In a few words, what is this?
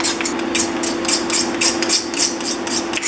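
card scraper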